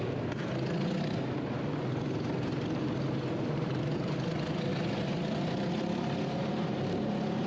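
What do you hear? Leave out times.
Several motorcycles riding round the vertical wooden wall of a Wall of Death drum, their engines running loud and steady together.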